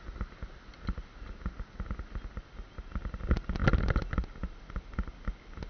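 Mountain bike rolling fast down a dirt trail, the bike rattling and knocking irregularly over bumps, with a burst of harder jolts about three and a half seconds in.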